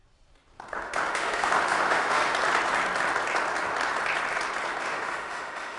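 Audience applauding: after a brief hush the clapping starts about half a second in, swells quickly and then eases off slightly toward the end.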